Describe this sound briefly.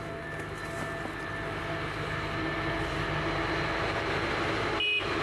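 Train approaching, its running noise growing steadily louder.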